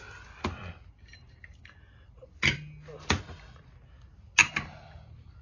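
Heavy metal parts set down on a concrete floor: about five sharp clunks with a short ring, the loudest about four and a half seconds in, as a scooter's clutch assembly and a cordless impact wrench are put down.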